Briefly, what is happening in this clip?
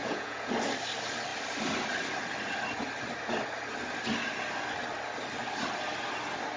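Carpet-cleaning machine running steadily on stair carpet, a constant motor drone and hiss with a few brief louder surges as the tool is worked across the steps.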